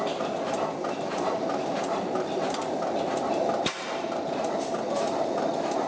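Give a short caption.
Fielding & Platt horizontal stationary oil engine running.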